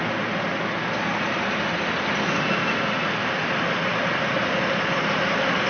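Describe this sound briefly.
Semi-truck diesel engines running as tractor-trailers loaded with boats move slowly past.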